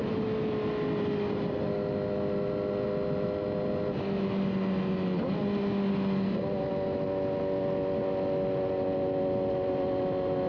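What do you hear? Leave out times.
Motorcycle engine running steadily while riding, its pitch dipping and stepping to a new level a few times, with a steady rushing noise underneath.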